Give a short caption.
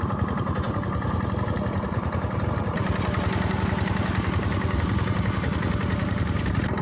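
Two-wheel walking tractors (power tillers) running steadily while their cage wheels churn through a flooded rice paddy. The engine sound shifts abruptly a few times.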